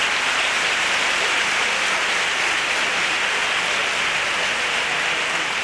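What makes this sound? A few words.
audience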